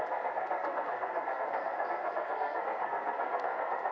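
G-scale model trains running on the layout's brass track: a steady running noise with a fast, even flutter in loudness.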